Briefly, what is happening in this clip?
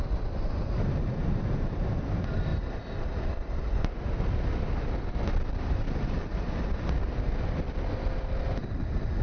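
Loud, steady wind rumble on the microphone of a camera riding along on a motorcycle, mixed with road and engine noise, with a few sharp clicks through it.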